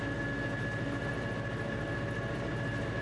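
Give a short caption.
Inside the cab of a Nohab diesel-electric locomotive hauling a heavy freight train: the diesel engine drones steadily, with a steady high whine above it, unchanged throughout.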